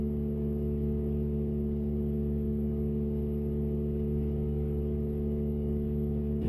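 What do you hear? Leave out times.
Cessna 172R's four-cylinder Lycoming engine and propeller droning steadily in flight, heard from inside the cabin.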